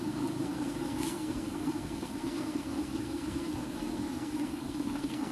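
Wood fire burning in a mud hearth under a covered metal pot, a steady low rumble with a few faint ticks.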